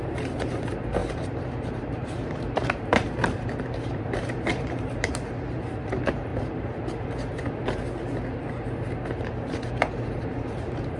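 A tarot deck being shuffled by hand: irregular soft snaps and flicks of cards, a dozen or so scattered through, over a steady low hum.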